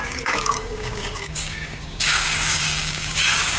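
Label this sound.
sizzling batter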